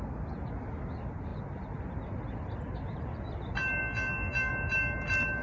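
A railroad crossing bell starts ringing about three and a half seconds in, with regular strikes about twice a second, as the crossing signals activate for an approaching train. Under it is a steady low rumbling noise.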